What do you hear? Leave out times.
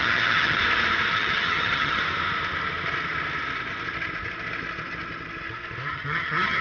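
Ski-Doo snowmobile's two-stroke 800R engine running at a steady cruising speed.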